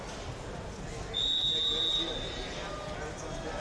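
A referee's whistle blown once, a single steady high tone held for about a second, heard over the murmur of voices in a large hall.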